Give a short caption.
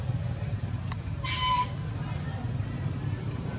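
A steady low motor rumble runs throughout. A few short, high-pitched calls cut through it at intervals.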